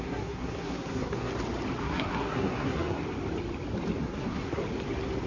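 Steady waterfront noise: wind rumbling on the microphone over a low, continuous drone of boats on the water.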